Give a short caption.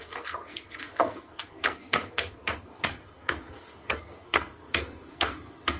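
Sharp knocks of hard objects.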